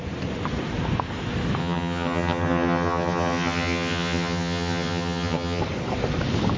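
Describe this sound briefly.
A car passing on a wet asphalt road.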